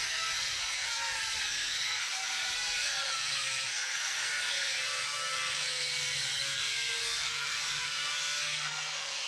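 Handheld angle grinder grinding into the steel end of a stainless steel drum, a steady whine over a harsh hiss, the whine wavering in pitch. Near the end the grinding stops.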